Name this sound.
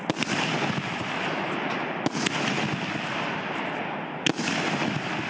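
firework battery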